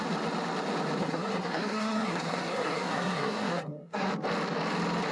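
Cordless drill with a long twist bit boring a hole through the van's wall to the outside, running steadily at full speed. It stops briefly about three and a half seconds in, then runs again and stops near the end.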